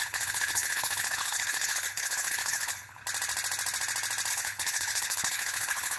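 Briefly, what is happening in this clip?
Toy boats running in a metal basin of water, a battery-powered toy warship with a small DC motor beside a tin pop-pop steam boat.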